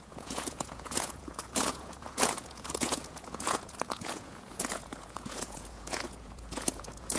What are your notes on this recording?
- Una passeggiata su un vialetto di ghiaia - 1,15